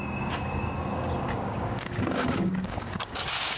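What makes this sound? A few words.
oven timer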